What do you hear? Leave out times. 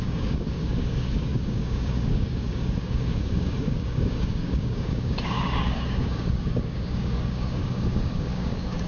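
Desert air cooler's fan running with a steady low hum.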